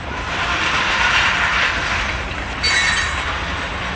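Freight train tank cars rolling past on the rails, with a steady rumble and hiss of wheels on track. About three seconds in, a brief high-pitched wheel squeal joins in.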